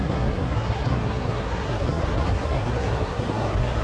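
Wind rushing and buffeting over the microphone of a moving e-bike, a steady low rumbling noise.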